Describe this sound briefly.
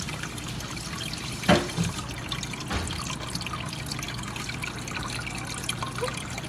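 Water trickling steadily in a turtle tank, over a low steady hum.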